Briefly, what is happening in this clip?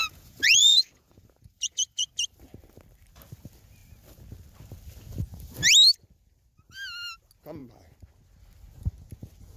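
Herding-dog whistle commands: several bursts of rapid warbling notes on one high pitch, mixed with a few sliding whistles that swoop up or down.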